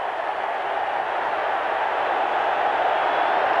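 Stadium crowd cheering a try, a steady roar that slowly grows louder, heard through an old television broadcast.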